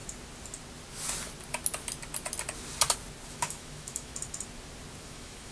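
Computer keyboard typing: a quick, irregular run of key clicks that lasts about four seconds and then stops.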